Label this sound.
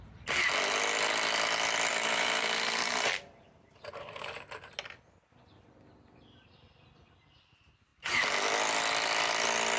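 impact driver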